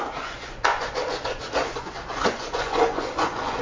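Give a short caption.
Scissors snipping through coloured paper in quick repeated cuts, with the paper rustling.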